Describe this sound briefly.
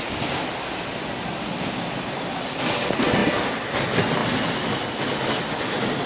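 Heavy rain driven by strong gusting wind in a storm.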